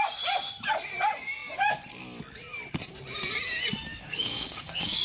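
Piglets squealing shrilly as they are handled and weighed. In the first two seconds there is a quick run of short calls, about three a second.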